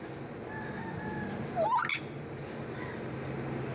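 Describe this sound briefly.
African grey parrot calling.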